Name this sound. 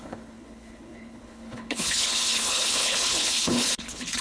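water tap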